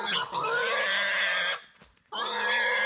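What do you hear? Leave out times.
A large, fat domestic pig screaming in long, loud squeals, one after another with short breaks for breath, in distress at being restrained and forced back onto a truck.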